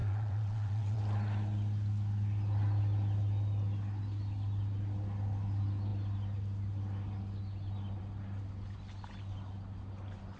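A motor running with a steady low hum, fading slightly over the last few seconds, with faint high chirps from birds over it.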